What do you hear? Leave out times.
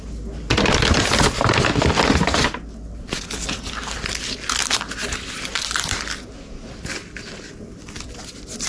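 Red cabbage being handled by hand: crisp leaves torn and broken off with crunching, tearing noises in several bursts.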